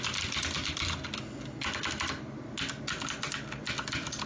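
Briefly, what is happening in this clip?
Fast typing on a Filco Majestouch Convertible 2 mechanical keyboard with clicky Cherry MX Blue switches: a dense run of key clicks broken by a few short pauses.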